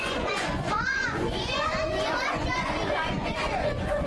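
Several young children talking and calling out over one another in lively, overlapping chatter.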